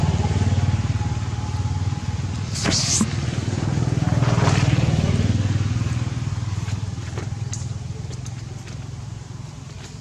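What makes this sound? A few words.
engine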